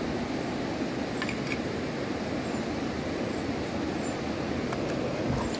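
River water flowing steadily around the wader, a constant rushing hiss, with a few light clicks and faint high bird chirps over it.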